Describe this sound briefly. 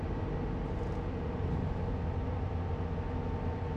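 Keio city bus running on its route, heard from aboard: engine and drivetrain hum with tyre and road rumble.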